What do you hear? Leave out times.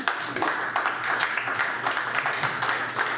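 Audience applauding: many hands clapping in a dense, irregular patter that starts a moment in, with some voices mixed in.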